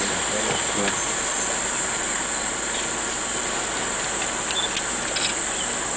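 Steady, high-pitched drone of insects in the bush.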